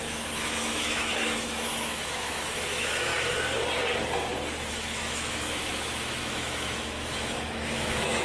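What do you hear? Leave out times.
MST rear-wheel-drive RC drift car circling, its electric motor running and its tyres sliding on concrete, the sound swelling and fading a few times as the throttle changes and the car swings past.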